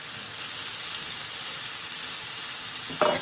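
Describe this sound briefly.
Chicken tenderloins sizzling steadily as they fry in hot olive oil in a skillet.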